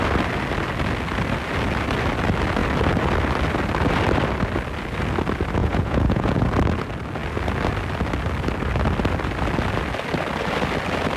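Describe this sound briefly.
Wind buffeting the microphone inside a moving car, mixed with engine and tyre noise from driving along the road; the rush of noise rises and falls in gusts.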